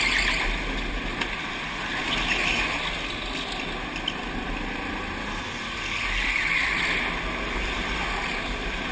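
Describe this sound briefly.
Go-kart being driven at speed round an indoor track.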